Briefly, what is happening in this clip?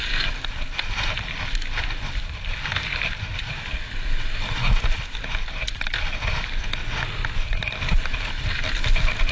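Trek Slash full-suspension mountain bike riding fast down a dirt and gravel trail: tyres rumbling and crunching over the surface, with frequent knocks and rattles from the bike over bumps.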